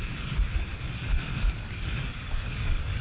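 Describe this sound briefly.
Wind buffeting the microphone of an action camera on a windsurf boom, in uneven low gusts, over the steady hiss of water and spray rushing past a windsurf board sailing fast through chop.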